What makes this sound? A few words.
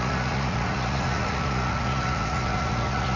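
motor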